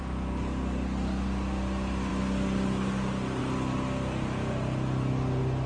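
Steady low machine drone: several low hum tones that come and go, over a constant hiss.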